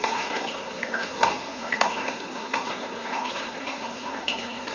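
Balsamic vinegar dripping from an upturned bottle into a small glass measuring cup: irregular drips landing, several a second.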